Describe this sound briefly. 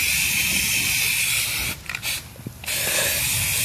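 Aerosol spray-paint can hissing in two sprays.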